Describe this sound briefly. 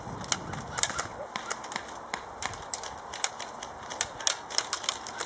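Airsoft guns firing in a skirmish.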